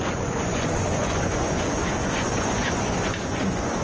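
A chorus of cicadas buzzing as a steady, high-pitched drone. It changes slightly about three seconds in.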